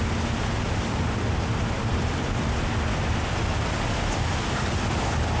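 A steady rushing noise with a low rumble underneath, starting abruptly and growing a little louder near the end.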